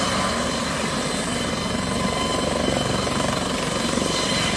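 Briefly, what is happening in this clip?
Helicopter on the pad after landing, its engines and rotor running: a steady high whine over a loud rushing noise that eases off gradually.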